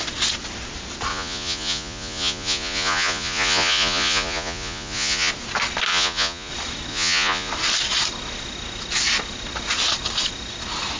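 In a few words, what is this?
page turning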